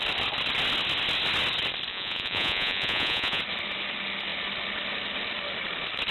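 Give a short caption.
Loud, continuous rattling and clattering of a toy car carrying the camera as it runs along plastic Hot Wheels track.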